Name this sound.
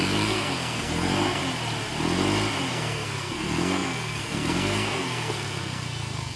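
scooter engine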